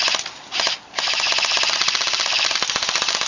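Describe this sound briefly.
Airsoft guns firing on full-auto, a fast stream of sharp clicks in bursts: a few short bursts.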